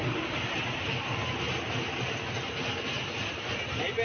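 A steady low mechanical rumble, like a running engine, under a constant haze of noise with no distinct events.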